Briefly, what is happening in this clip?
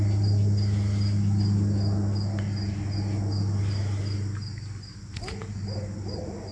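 An owl hooting from the trees, over a rapid, evenly pulsing insect chorus and a steady low hum.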